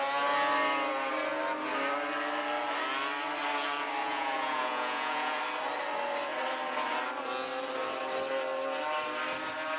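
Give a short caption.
Several racing snowmobiles' two-stroke engines running at high revs together. Their pitches rise and fall as the sleds lap the oval.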